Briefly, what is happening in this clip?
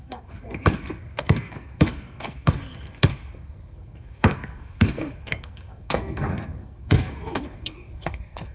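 Basketball bouncing on an asphalt driveway.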